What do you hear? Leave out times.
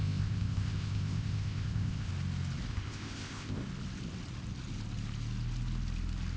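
Motorboat engine running steadily.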